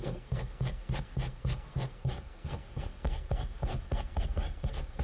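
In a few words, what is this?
colored pencil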